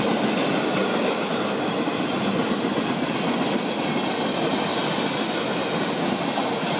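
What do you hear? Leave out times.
Florida East Coast Railway mixed freight cars rolling past close by: steady wheel-on-rail noise with clickety-clack over the rail joints and a thin high wheel squeal.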